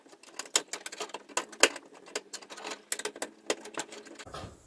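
Irregular small clicks and taps of hands pressing grommets into the knockout holes at the bottom of a solar charge controller's wiring compartment.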